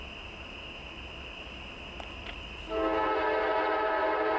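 Norfolk Southern locomotive air horn sounding as the train approaches: a fainter chord at first, then a loud, sustained blast beginning about three seconds in.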